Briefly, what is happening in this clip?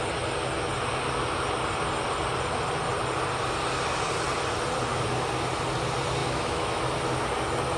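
Airbus A320-200's jet engines running at taxi power as the airliner rolls along the taxiway: a steady roar with a low hum and a few steady tones beneath.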